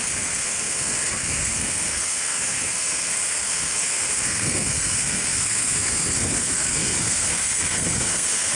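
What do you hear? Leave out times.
Steady hiss of outdoor noise.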